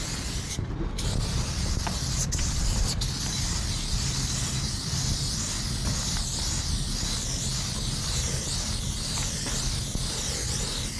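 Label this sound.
spray can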